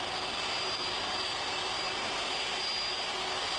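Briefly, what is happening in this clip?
Boeing 747's jet engines running as the airliner taxis: a steady rushing jet noise with a thin high whine held on one pitch.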